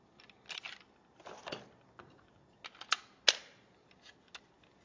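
Smith & Wesson Shield 9mm pistol and its magazines being handled on a counter mat: a series of clicks, knocks and short scrapes. The two sharpest clicks come about three seconds in.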